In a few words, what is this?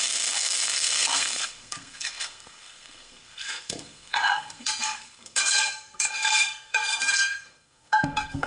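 cooking utensils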